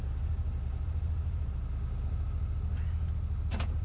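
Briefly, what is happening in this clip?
A vehicle engine idling steadily.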